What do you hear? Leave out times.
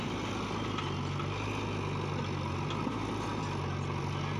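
Diesel engine of a JCB 3DX backhoe loader running as it digs and loads soil, its pitch stepping up and down several times as the machine works, with a tractor's diesel engine idling alongside.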